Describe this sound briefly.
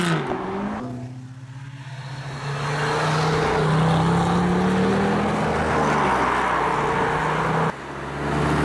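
Performance cars accelerating hard away one after another, their engines revving and exhausts loud, the pitch rising through each gear.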